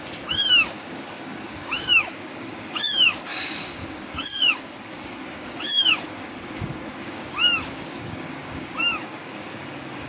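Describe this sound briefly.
Very young kitten meowing over and over for its mother, a super high, thin call.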